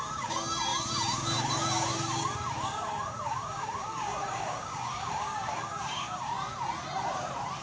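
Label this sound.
siren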